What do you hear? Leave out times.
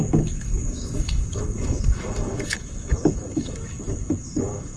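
Fishing rod and gear being handled on a wooden dock.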